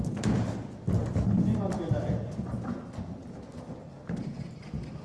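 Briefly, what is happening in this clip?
Hoofbeats of a loose horse on the sand footing of an indoor arena, coming as dull thuds in groups as it passes.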